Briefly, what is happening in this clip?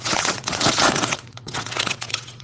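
Clear plastic wrapper crinkling and tearing as it is peeled by hand off a stack of trading cards.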